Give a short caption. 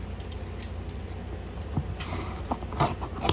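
A shipping box being opened and its packing handled by hand.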